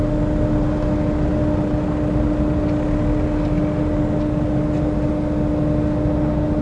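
Steady hum of a Stadler FLIRT electric train, with a constant tone held over a continuous noise bed and a few faint ticks.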